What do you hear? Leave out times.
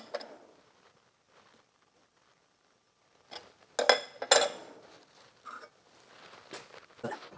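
Scattered metal clinks and clanks as a small steel tool-bit grinding fixture and the cutter grinder's head are handled and adjusted by hand.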